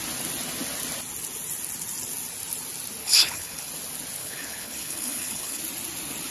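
Steady rushing of a mountain stream, with one short, sharp crack about three seconds in.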